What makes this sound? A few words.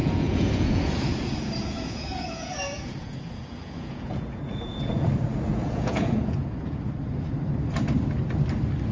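electric train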